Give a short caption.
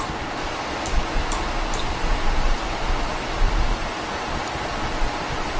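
Low background noise from open microphones on a video call: a steady low rumble and hiss with a few faint, scattered clicks.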